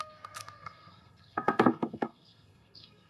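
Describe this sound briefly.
Small metal clicks and taps from handling a spinning reel's body and loose parts.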